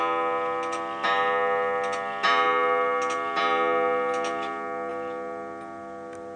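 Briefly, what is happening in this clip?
Two-weight Vienna regulator wall clock ticking softly.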